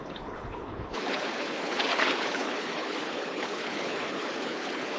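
Fast-flowing river water rushing steadily. About a second in, the sound jumps to a brighter, fuller rush, with a brief louder splash about two seconds in.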